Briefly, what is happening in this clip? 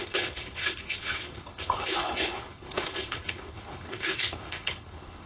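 Metallic clinks and clicks of a 7/16 wrench working the bolt at the back of a motorcycle seat, coming in irregular clusters.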